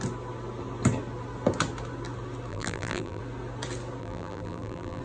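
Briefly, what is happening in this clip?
Plastic clicks and knocks as the lid of a twin-tub washer's spin-dryer compartment is opened and the spun clothes are handled inside the drum.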